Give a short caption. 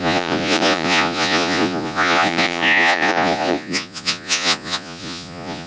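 Shotgun being reloaded after a volley.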